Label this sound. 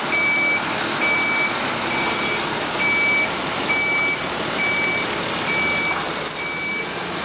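truck beeper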